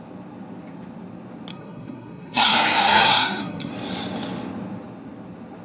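A man's hard breath, a loud rushing exhale about a second long starting about two and a half seconds in, then a softer breath, forced out while tensing into a back double-biceps pose.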